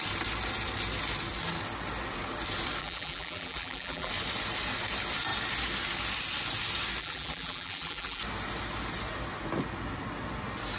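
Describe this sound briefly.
Food sizzling as it fries in a pan and is stirred, with a few sharp clicks; the sizzle jumps up and down in loudness several times.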